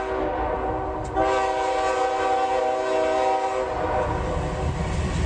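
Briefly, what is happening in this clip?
Freight diesel locomotive's multi-tone air horn sounding four blasts, long, long, short, long: the standard signal for a grade crossing.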